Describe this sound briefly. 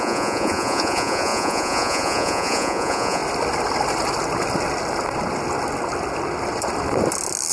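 A fishing reel's clicker ratcheting as line is pulled off the rod by hand, over a steady background hiss.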